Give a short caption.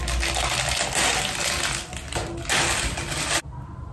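Crinkling and crunching from handling ladyfinger biscuits and their packaging while fitting them into a dish.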